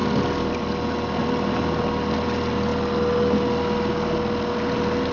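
Outboard motor running steadily while trolling, a constant hum with a steady tone in it.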